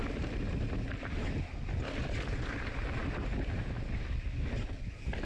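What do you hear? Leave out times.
Mountain bike riding over rocky singletrack.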